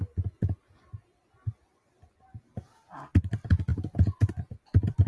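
Typing on a computer keyboard: a short run of keystrokes just after the start, then a longer, faster run from about three and a half seconds in.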